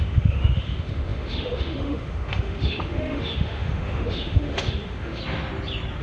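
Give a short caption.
Birds chirping in many short, quick, falling calls.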